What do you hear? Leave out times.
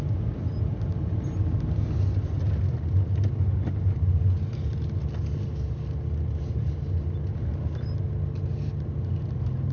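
Car driving on a snow-covered road: a steady low rumble of engine and tyres.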